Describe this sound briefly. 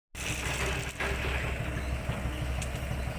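Diesel engines of a crawler excavator and concrete mixer trucks running steadily, with a fast low engine pulse under a loud mechanical din.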